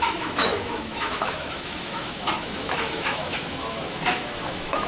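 A spoon clicking and scraping against a stainless steel bowl as chopped salad is tipped out, a handful of separate taps, over a steady sizzling hiss of food frying.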